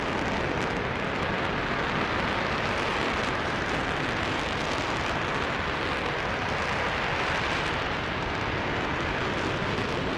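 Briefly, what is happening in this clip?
RS-25 liquid-hydrogen/liquid-oxygen rocket engine firing steadily during a ground test: a loud, continuous, even rush of exhaust noise with no breaks.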